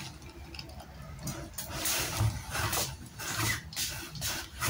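Pump-spray bottle of keratin hair spray spritzed several times onto hair, a series of short faint hisses with soft handling bumps.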